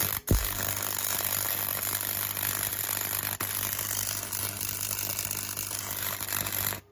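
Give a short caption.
Electric arc welding.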